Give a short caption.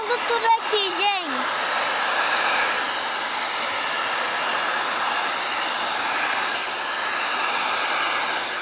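Hand-held hair dryer blowing hot air steadily onto wax crayons to melt them.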